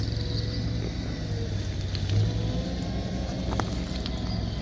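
Steady low vehicle rumble, with a few faint short clicks.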